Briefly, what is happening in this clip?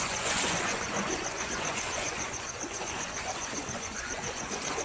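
Lake water washing and trickling against shore rocks, with crickets chirping steadily.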